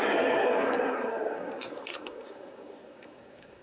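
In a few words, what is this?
rifle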